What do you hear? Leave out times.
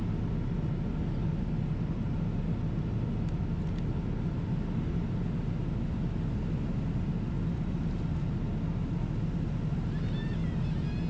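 Steady low rumble of a Boeing 777-300ER's cabin in flight: the noise of its GE90 engines and airflow, heard from inside the economy cabin.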